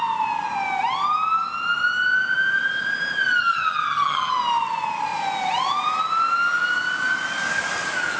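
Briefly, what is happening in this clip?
Ambulance siren on the wail setting.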